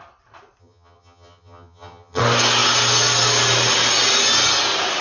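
A few light scrapes and knocks as a wooden shelf panel is slid into position, then a sliding miter saw starts abruptly about two seconds in and runs loud, crosscutting the end off the panel. The noise eases a little near the end as the cut finishes.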